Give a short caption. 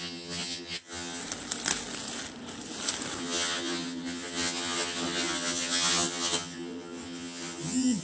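Plastic cling wrap and bubble wrap crinkling and crackling as it is cut and pulled at around a cardboard shipping box, with irregular small clicks and rustles.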